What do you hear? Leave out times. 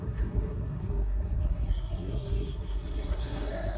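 Steady low rumble of a car and the surrounding city traffic on a busy downtown street.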